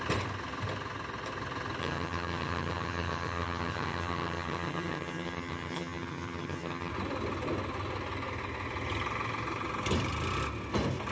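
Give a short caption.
Eicher 557 tractor's three-cylinder diesel engine running steadily with a diesel clatter while it works the hydraulic tipper.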